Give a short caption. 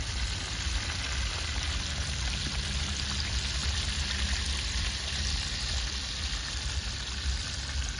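Whole fish frying in a large shallow pan of hot oil over an open fire.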